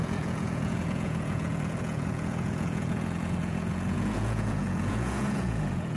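DA-200 four-cylinder boxer two-stroke engine of a 40%-scale RC aerobatic plane idling on the ground, propeller turning. Its pitch briefly wavers up and down about four and a half seconds in.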